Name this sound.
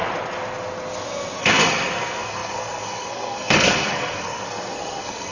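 nail gun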